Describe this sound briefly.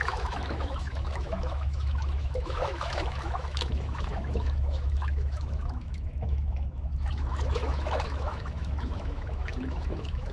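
Seawater sloshing and trickling in the gaps between concrete tetrapods, rising and falling in irregular surges.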